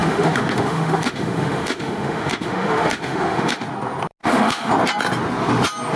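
Repeated sharp clanks of a heavy steel bar rammed down by hand onto the centre of a steel tractor disc-plough blade, about one or two strikes a second, to knock out its centre hole.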